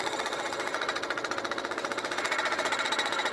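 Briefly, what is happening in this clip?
Remote-controlled hydraulic breaker hammering reinforced concrete in a rapid, continuous rattle.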